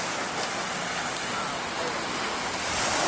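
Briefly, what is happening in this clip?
Small waves breaking and washing through shallow surf, with wind on the microphone.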